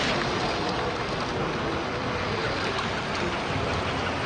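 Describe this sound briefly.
O-gauge model train, a diesel locomotive pulling a boxcar, running past on three-rail track with a steady rolling rumble of wheels on rail.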